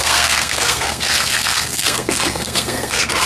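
Inflated 160 latex twisting balloons rubbing against each other and the hands as they are twisted into bubbles and pinch twists: a dense, scratchy run of many small crackles.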